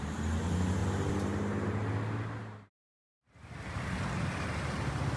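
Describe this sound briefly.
City street traffic noise, with a car's engine running close by as an older Mercedes-Benz sedan pulls across the road.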